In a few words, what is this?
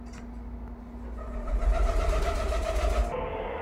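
vehicle engine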